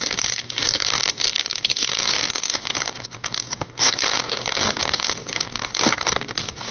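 Foil wrappers of Topps Gallery baseball card packs being torn open and crinkled by hand: a dense crackling that stops just before the end.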